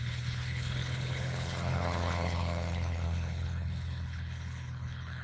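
Harmon Rocket's piston engine and propeller at full takeoff power during the takeoff run. The drone swells to its loudest about halfway through, with a sweeping, phasing tone as the plane passes, then fades.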